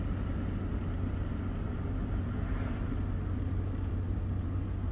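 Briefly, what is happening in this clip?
Steady engine and road noise heard from inside the cab of a moving van.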